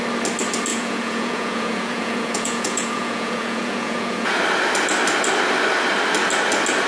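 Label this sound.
computer fan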